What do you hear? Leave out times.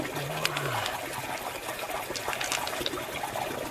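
Water trickling steadily, with scattered small clicks.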